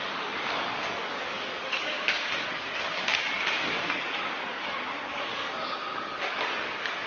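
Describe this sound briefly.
Ice hockey play: skates scraping on the ice as a steady hiss, with a few sharp knocks of sticks and puck.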